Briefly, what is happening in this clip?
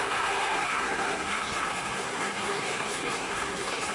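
A 7¼-inch gauge miniature steam locomotive working, giving a steady mixed noise of steam and running with no clear beat.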